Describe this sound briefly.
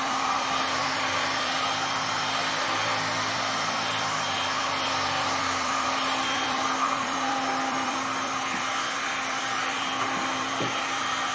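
Electric heat gun blowing hot air steadily over freshly poured epoxy resin, with a constant motor hum under the rush of air.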